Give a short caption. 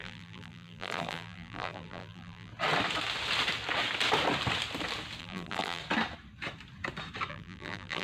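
Egrek (Palm King Pro long-pole harvesting sickle) pruning dead oil palm fronds: a series of sharp cracks as the hooked blade is pulled through the frond stems.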